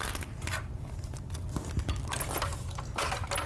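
Carpet power stretcher being worked at its toothed head: scattered clicks and rustles of the tool and carpet, a few near the start and a cluster near the end.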